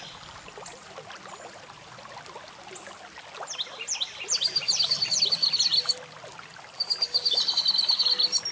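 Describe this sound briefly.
Birdsong from a bird video playing on a television.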